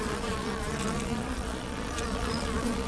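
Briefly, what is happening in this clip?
Honeybees buzzing, a faint steady hum of wings.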